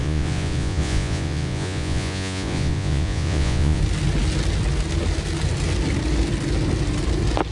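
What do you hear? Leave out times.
Car engine and tyre noise heard from inside the cabin while driving, a steady low drone.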